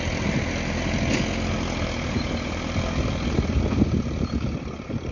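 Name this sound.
tractor engine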